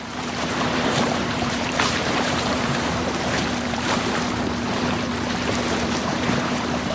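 Small waves lapping at a sandy lakeshore: an even wash of water noise with faint splashy ticks. A steady low hum runs under it. The sound fades in at the start.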